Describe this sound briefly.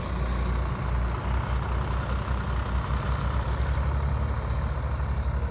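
Diesel engines of two tractors, a Mahindra 575 DI XP Plus and a Swaraj 744 FE, running while they drag implements across a field: a steady low rumble with a throbbing beat.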